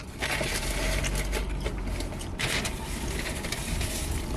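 Low steady hum of a running car heard inside the cabin, with crinkling of paper food wrappers and a plastic coleslaw cup being handled. There is a short louder rustle just under two and a half seconds in.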